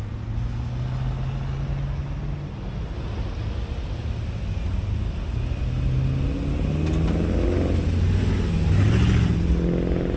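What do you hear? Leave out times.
Classic cars driving past one after another, engines pulling away from a roundabout.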